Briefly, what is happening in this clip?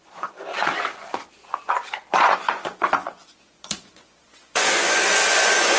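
Wooden and plastic toy food pieces clattering as they are picked up and dropped into wooden crates and a box: many short knocks and clicks in irregular clusters.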